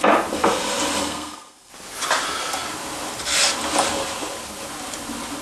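Drill press feed handles and quill being worked by hand: a few sharp clicks and knocks with some light rubbing, over a faint steady hum.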